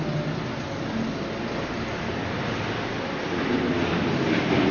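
Steady city traffic noise from cars, with faint voices in the last second or so.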